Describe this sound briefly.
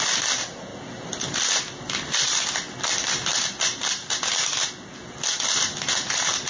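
A plastic 3x3 speed cube being turned fast during a timed solve: bursts of rapid clicking and clacking as the layers turn.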